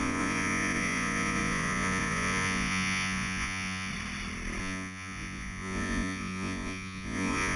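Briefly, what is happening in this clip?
Dirt bike engine ridden hard round a motocross track, heard on board: it revs up through the gears, drops off the throttle into the corners and pulls away again several times.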